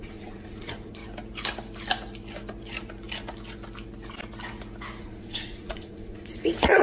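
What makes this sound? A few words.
dog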